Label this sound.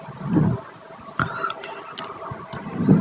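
room tone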